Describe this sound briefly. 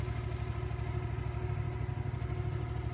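Yamaha MT-07 Tracer's 689 cc parallel-twin engine idling steadily through its stock exhaust.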